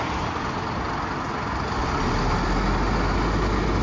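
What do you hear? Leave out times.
Scania P320 fire engine's five-cylinder diesel running as the truck pulls away.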